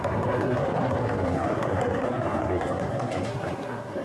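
A lecture-hall audience of students rapping their knuckles on wooden desks at the end of a lecture, the usual way of applauding at German-speaking universities. It sounds as a dense, steady rumble of many knocks that swells just after the start and slowly eases off.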